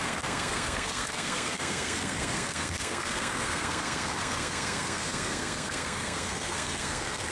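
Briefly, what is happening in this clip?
Small waves breaking and sea water washing over a shallow, rocky shoreline.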